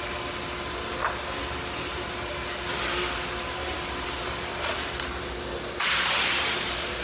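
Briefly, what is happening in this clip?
Steady hum of machinery.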